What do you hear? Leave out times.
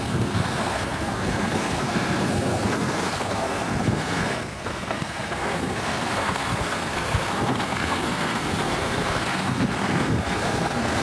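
Wind buffeting the camera's microphone: a steady, loud rush of noise with a few brief dips.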